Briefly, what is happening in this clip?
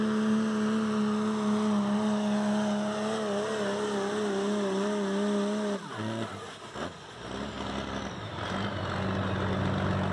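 Pro stock Dodge Ram diesel pickup pulling a sled at full throttle.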